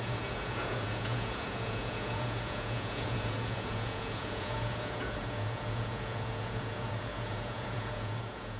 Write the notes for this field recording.
Here the sound as the mash tun is getting heated. Heinerscheid, Cornelyshaff, Brauerei, Erhitzen der Maische, Hier das Geräusch, wenn der Maischebottich erhitzt wird. Heinerscheid, Cornelyshaff, chauffage de la matière, On entend maintenant le bruit de la cuve-matière qui chauffe.